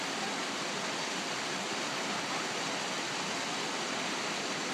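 Steady rushing of water from a small waterfall pouring off a rock ledge into a river pool.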